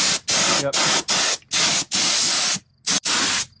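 Compressed-air spray gun spraying in about eight short bursts with brief gaps, as the trigger is pulled and released.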